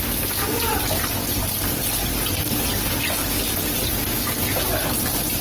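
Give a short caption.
Sweet potato doughnuts (kuih keria) deep-frying in a wok of hot oil: a steady sizzle, with the clicks of a utensil in the wok now and then.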